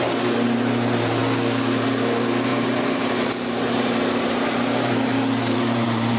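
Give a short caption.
Gardena PowerMax 32E corded electric lawn mower running and cutting grass: a steady motor and blade hum.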